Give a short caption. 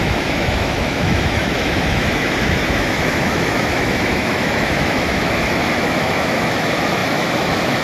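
Sea surf washing steadily onto a sandy beach, with wind on the microphone.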